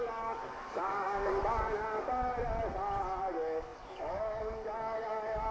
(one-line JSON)
{"title": "Omkareshwar, Madhya Pradesh, Inde - Morning atmosphere", "date": "2015-10-16 11:45:00", "description": "From a rooftop: people, praises and life", "latitude": "22.24", "longitude": "76.15", "altitude": "184", "timezone": "Asia/Kolkata"}